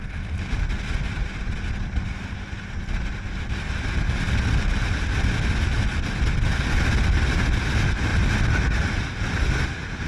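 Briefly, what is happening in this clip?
An open dune-ride vehicle running along a sand trail, with heavy wind buffeting the microphone; the rumble grows louder as it goes.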